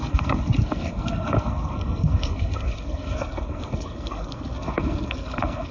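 Underwater sound picked up by a submerged camera: a muffled, low water rumble with scattered, irregular clicks and pops, one sharper click about five seconds in.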